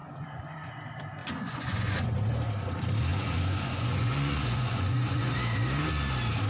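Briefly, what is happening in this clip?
Three-cylinder van engine, which burns oil and smokes, heard from inside the cab: it runs at a steady idle.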